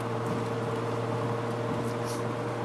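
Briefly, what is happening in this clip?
Steady road and engine noise of a car driving, heard inside the cabin, with a constant low hum.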